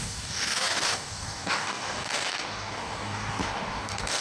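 Firework rockets launching with two rising whooshes, followed by two sharp bangs and crackling bursts of stars in the air near the end.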